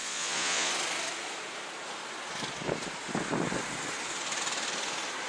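Go-kart engines buzzing around a track, a steady mechanical racket with a louder spell about two and a half seconds in.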